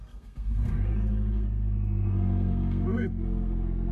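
Fiat 500 Abarth's 1.4-litre turbocharged four-cylinder, breathing through a Record Monza active exhaust, starting up with a sudden loud burst under a second in. It then settles into a steady, loud idle, heard from inside the cabin.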